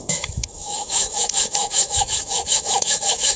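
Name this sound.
hand saw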